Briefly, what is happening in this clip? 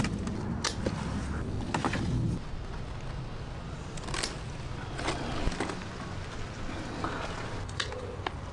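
Garden scissors snipping vegetable stems.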